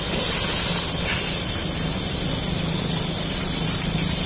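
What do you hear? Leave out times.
Night insects, crickets, chirring steadily in a continuous high trill with a fast pulsing note beneath it, over a low steady hum.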